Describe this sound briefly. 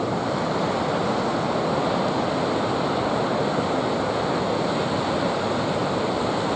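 Ocean surf breaking and washing, a continuous noise that swells a little louder later on, with some wind on the microphone.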